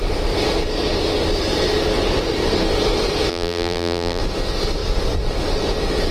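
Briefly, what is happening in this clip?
Steady mechanical drone from de-icing trucks working beside a parked Airbus A321, with a hiss of de-icing fluid being sprayed through the boom nozzles onto the aircraft's tail.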